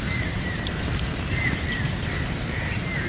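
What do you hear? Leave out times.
Outdoor rural ambience: a steady low rumble under a continuous high-pitched insect trill.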